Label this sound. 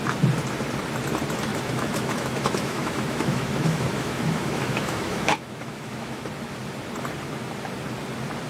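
hiss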